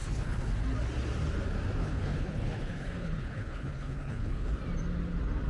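Street traffic: car engines running at low speed as cars drive past, with faint voices in the background.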